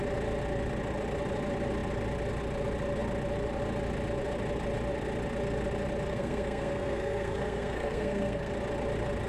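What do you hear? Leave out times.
Farm tractor's engine idling steadily, with a strong constant hum, while it holds a round hay bale up on its front loader.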